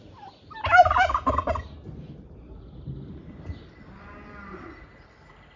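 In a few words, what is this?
turkey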